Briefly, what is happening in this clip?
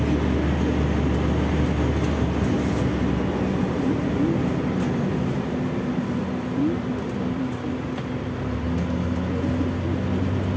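Scania K310UD double-decker bus with loud air-conditioning blowing and humming steadily. Under it, the Scania DC9 five-cylinder diesel drones low.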